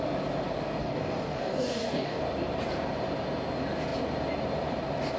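Class 67 diesel-electric locomotive running steadily as it moves slowly, its EMD 710 two-stroke V12 engine sounding throughout. Four short high-pitched squeals, likely wheel squeal, come about two, three, four and five seconds in.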